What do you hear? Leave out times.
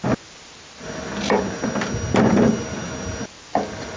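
Chef's knife cutting carrots and beetroot on a wooden cutting board.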